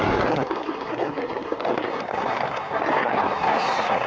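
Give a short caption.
Wind buffeting the microphone with road noise from a moving car.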